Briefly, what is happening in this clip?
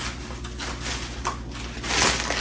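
Small clear plastic bags of diamond painting drills crinkling and rustling irregularly as they are handled and laid out in rows.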